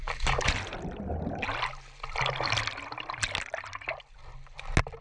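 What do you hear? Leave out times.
Water splashing and sloshing in irregular surges.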